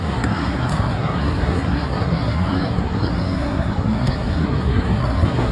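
Steady wind on the microphone, with ocean surf beneath it.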